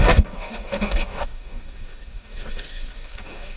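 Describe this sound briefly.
Water splashing and sloshing against the side of a small fishing boat as a hooked fish is brought up to the surface beside the hull.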